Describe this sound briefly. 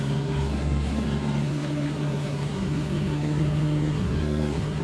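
A small river boat's motor running steadily under way, a constant even drone, with water rushing past the hull.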